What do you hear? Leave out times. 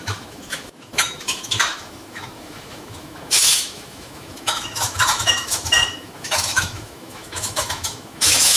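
Two-piece metal canning lids being fitted to glass mason jars.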